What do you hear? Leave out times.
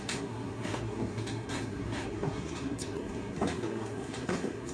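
Fingers mixing rice and scraping across a stainless steel plate, with scattered clicks and taps against the metal over a steady hum.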